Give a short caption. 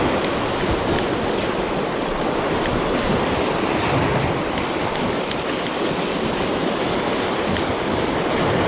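Small sea waves breaking and washing over a rocky shore.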